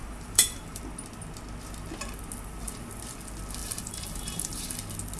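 Whole spices (bay leaves, dry red chillies, cinnamon, cumin) sizzling in hot ghee in a nonstick pot as they are stirred with a silicone spatula: the first frying of the whole spices before the onions go in. A sharp knock about half a second in, and the crackle grows busier in the last couple of seconds.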